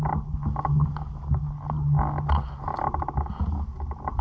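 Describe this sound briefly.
Pool water sloshing and lapping against a waterproof action camera held at the surface, with many small splashes and clicks, over a steady low hum.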